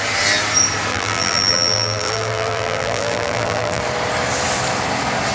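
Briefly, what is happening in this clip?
Car engine running and road noise heard from inside a moving Audi, with passing traffic.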